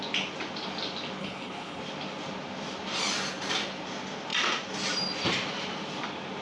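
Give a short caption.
Kitchen clatter of cookware and utensils: scattered clinks and knocks over a steady background hum.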